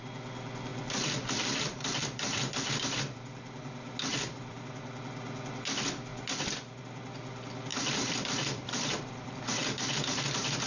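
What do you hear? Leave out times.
Teletype Model 33 ASR being typed on: its printing mechanism and paper-tape punch clatter in fast runs of characters, with short pauses between runs, over the steady hum of its running motor.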